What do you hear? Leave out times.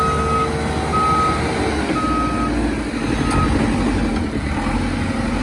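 JCB 3CX backhoe loader's diesel engine running and revving as it manoeuvres.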